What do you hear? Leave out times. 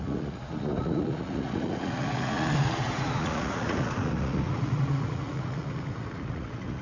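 Classic cars driving past one after another, engines running, each swelling and fading as it goes by, about three passes in all.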